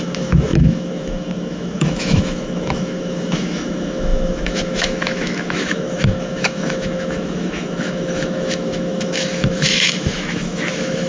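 Soft rustling of paper towel and a hand scraping inside a thin clear plastic cup, with scattered light clicks and knocks against the plastic, the loudest a thump about half a second in and a sharp click about five and a half seconds in.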